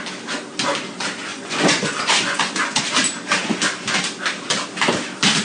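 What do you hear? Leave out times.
A dog panting and whimpering during rough play, with many short scuffing clicks throughout.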